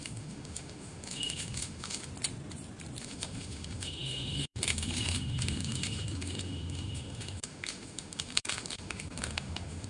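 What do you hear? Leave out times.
Plastic candy wrappers crinkling and tearing as individually wrapped sweets are unwrapped by hand, in two spells of dense crackling.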